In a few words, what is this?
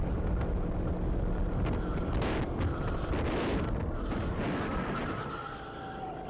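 go-kart engine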